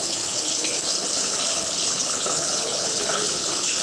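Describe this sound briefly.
Turmeric-marinated fish frying in hot oil in a karahi.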